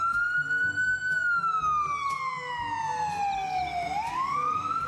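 Ambulance siren wailing in a slow wail pattern. The pitch finishes a rise about a second in, falls slowly for about three seconds, then rises again near the end.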